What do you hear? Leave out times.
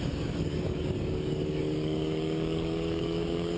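2005 Mitsubishi Evo 8 MR's turbocharged four-cylinder engine running hard on track, on E85 fuel.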